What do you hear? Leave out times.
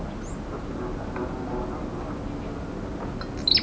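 Caged tailorbird (Orthotomus sepium) giving a few short, sharp chip calls, each a high note that dips in pitch.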